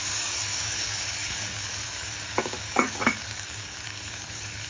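Masala of browned onion, ginger, green chilli and spice powders sizzling in a hot pan as a little water is poured in, the sizzle loudest in the first second and easing off. About halfway through, a wooden spatula stirs and scrapes the pan three times in quick succession.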